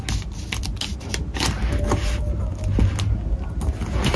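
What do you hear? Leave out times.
Paper and stationery being handled by hand.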